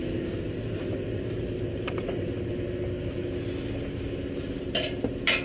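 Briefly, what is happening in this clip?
Steady low mechanical drone.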